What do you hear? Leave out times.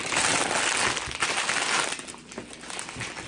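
Plastic packaging crinkling and rustling as it is handled.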